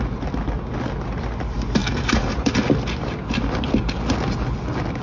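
A few light clicks and taps of a plastic jewellery box and plastic basket being handled: a quick cluster about one and a half seconds in and a single tap about three and a half seconds in.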